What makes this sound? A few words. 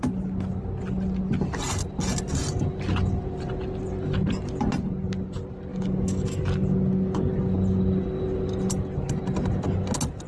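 metal parts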